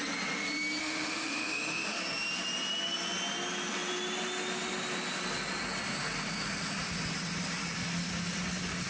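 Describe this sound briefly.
Turbomeca Turmo C6 turbine engine on a test stand spooling up.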